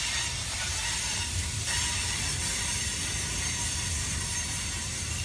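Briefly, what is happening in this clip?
Train rolling past: rail cars give a steady rumble and hiss, with a few sharp clicks of wheels on the rails in the latter half.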